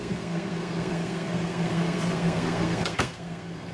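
A steady mechanical hum runs throughout. A little after three seconds in, a cabinet door shuts with a single sharp knock.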